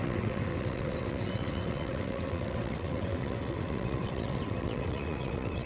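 Car moving slowly with the window down: steady engine and road noise.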